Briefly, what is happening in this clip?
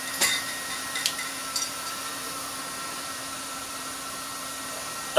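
Steady hum under scattered light ticks and scrapes as hands work a spray-painted canvas.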